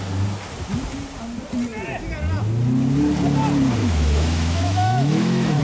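Small 4x4 SUV's engine revving hard in two rising-and-falling swells as it powers through and climbs out of a mud pit, with people's voices in the background.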